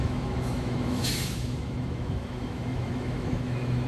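SRT Red Line electric commuter train pulling out of the station past the platform, its motors humming steadily over the rolling of the wheels, with a short hiss about a second in.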